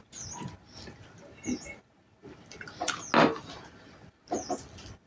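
Close-up eating sounds: chewing and wet mouth noises in short irregular clicks, with one louder smack about three and a half seconds in.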